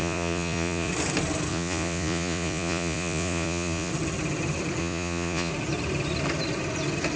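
3/4 inch scale live-steam Sentinel steam waggon model running as it drives slowly over cobblestones, an even mechanical sound at a constant level.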